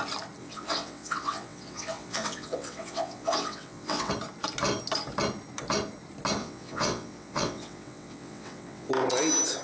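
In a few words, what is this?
spoon in pot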